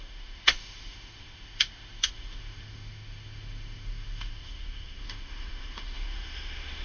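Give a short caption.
Heavy-duty wrecker's diesel engine idling with a steady low rumble, with a few sharp clicks and knocks from the cab door and handholds as someone climbs out of the cab.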